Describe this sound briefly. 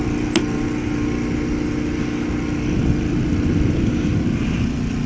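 A steady low hum, like a motor or engine running, throughout.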